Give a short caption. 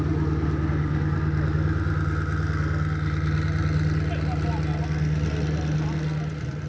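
Koenigsegg One:1's twin-turbocharged V8 idling steadily.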